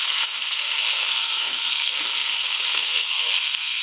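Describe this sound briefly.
Onions, tomato and spices frying in ghee in a pot: a steady, even sizzle.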